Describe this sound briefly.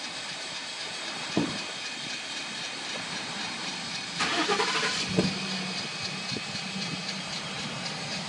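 Zip Dee Relax 12-volt power awning's electric motor running steadily as the awning extends and its arms lift, a steady motor whine.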